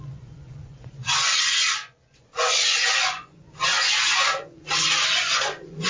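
Hand-milking a water buffalo into a metal pail: five hissing streams of milk, each under a second long, about one every second and a bit, starting about a second in.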